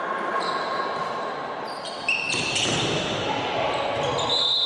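Handball play in a large echoing sports hall: the ball bouncing on the court, shoes squeaking and players calling out. Near the end a referee's whistle blows a steady high note for about a second and a half.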